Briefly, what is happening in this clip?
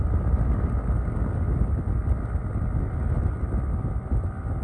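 Sport motorcycle cruising at speed: steady wind rush over the microphone with the engine's even hum underneath.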